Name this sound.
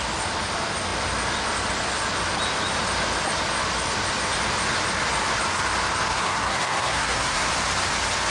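ambience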